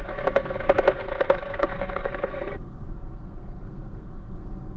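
Idling engine with a steady hum and irregular clatter, which cuts off suddenly about three seconds in, leaving a low rumble.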